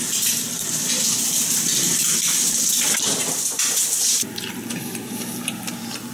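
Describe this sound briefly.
Metal spoon scraping and clinking against a ceramic plate while scooping fried rice.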